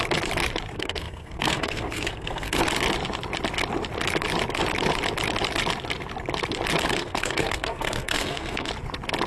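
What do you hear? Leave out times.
Bicycle rolling over a rough dirt and sand path.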